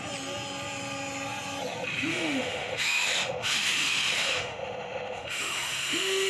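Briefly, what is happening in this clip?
Small electric motors and gearboxes of Huina radio-controlled construction models whining as they run, with the pitch shifting between moves.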